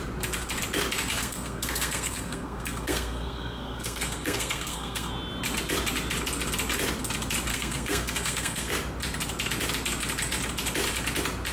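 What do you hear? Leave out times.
Fast, continuous typing on a Royal Kludge RK837 mechanical keyboard: a dense clatter of key clicks.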